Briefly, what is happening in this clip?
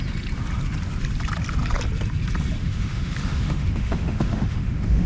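Steady low rumble of a small fishing boat at sea, with scattered light clicks and knocks on board.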